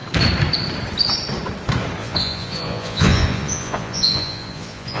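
Basketball bouncing on a wooden gym floor, four thumps roughly a second apart, with short high squeaks of sneakers on the floor between them.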